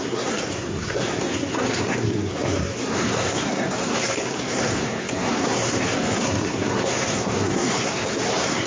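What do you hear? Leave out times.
Shallow sea water lapping and sloshing close to the microphone, an uneven run of small splashes.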